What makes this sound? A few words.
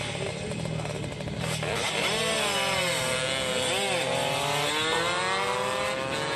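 motorcycle engine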